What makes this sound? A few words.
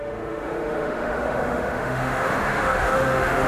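car engine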